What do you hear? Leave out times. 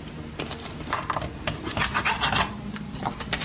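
Rotary pizza cutter wheel rolling through a baked pizza's crisp, charred crust and scraping the plate beneath: about six separate rasping strokes, one cut after another.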